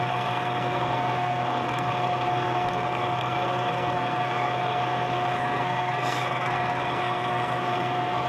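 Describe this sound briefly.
Milling machine running an end mill through mild steel plate, cutting away the webs between a row of drilled holes. A loud, steady machine whine with a constant pitch.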